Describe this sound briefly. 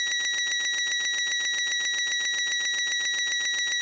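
A boy's high-pitched squeal, held at one steady pitch without a break.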